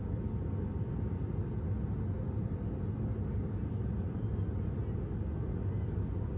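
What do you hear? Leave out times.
Airbus A320neo cabin noise at a window seat beside the engine: a steady, low roar of engine and airflow during the descent.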